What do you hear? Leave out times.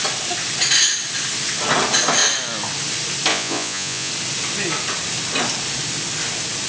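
Beef sirloin and fillet searing in hot seed oil in a frying pan, a steady loud sizzle.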